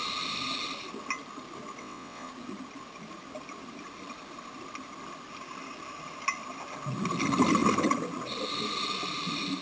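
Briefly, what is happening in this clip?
Underwater scuba sound.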